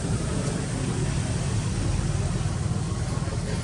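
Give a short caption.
Steady low rumbling outdoor background noise.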